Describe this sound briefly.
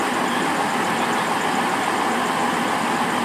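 Diesel engines of TransPennine Express Class 185 multiple units running at a steady drone while a train pulls out.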